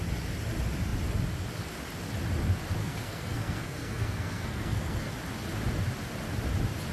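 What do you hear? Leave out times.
Wind buffeting the microphone and water rushing past the hull of a moving lake passenger boat, over the boat's engine rumble.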